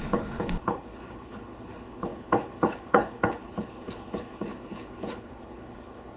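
Metal putty knife scraping and smearing mixed Bondo body filler on a plywood board and into a hot-glue mold: a run of short scrapes, about three a second, mostly through the middle.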